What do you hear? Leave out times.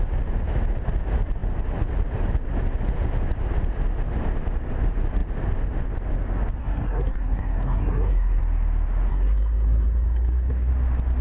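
Audi TT-S turbocharged four-cylinder engine and exhaust heard from outside the moving car, under steady wind buffeting and tyre rumble on the microphone.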